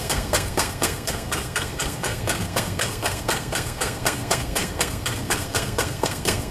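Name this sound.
stirring utensil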